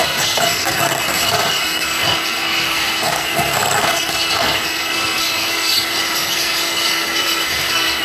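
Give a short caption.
Electric hand mixer running steadily, its beaters whipping dalgona coffee mixture that is not yet stiff, with occasional knocks.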